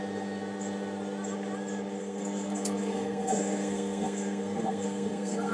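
Electric motor of a homemade pottery wheel running with a steady hum under the load of about 12 lbs of clay being centered, with a few faint clicks now and then.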